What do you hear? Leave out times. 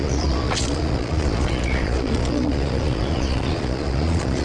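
Woodland ambience: birds chirping now and then over a steady high-pitched hum and a low rumble.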